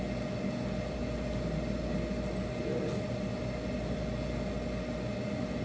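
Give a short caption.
Steady mechanical hum of the room's machinery, with a faint constant whine running through it.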